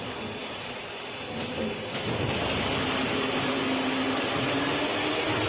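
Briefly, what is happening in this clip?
A 4ft spindleless veneer peeling lathe running, its roller drives turning a log against the knife and peeling it into a continuous veneer sheet.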